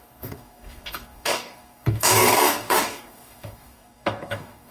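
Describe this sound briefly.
Handling noise from a partly reassembled Sony TC-WR950 cassette deck being readied for a power-on test: scattered clicks and knocks.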